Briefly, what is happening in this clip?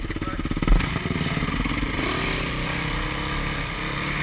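Yamaha WR450F's single-cylinder four-stroke engine running while the bike is ridden on a dirt trail, heard from a helmet camera, its pitch rising and falling with the throttle.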